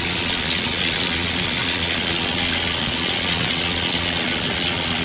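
Steady hissing background noise with a few faint soft ticks.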